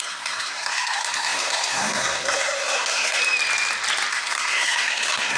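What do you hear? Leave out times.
Audience applauding and laughing at a comedy roast joke.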